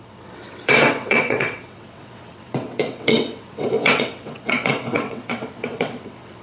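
Hard objects clinking and knocking during the setup of a mini paludarium: a dozen or so irregular sharp taps, some with a short ring, the loudest about half a second in.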